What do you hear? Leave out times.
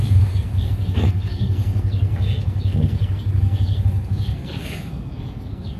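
Two Heeler x Shepherd dogs play-wrestling, mouthing and scuffling on grass.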